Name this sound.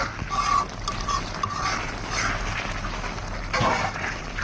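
frying food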